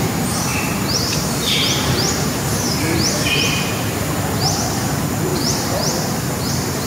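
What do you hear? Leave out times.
Outdoor forest ambience.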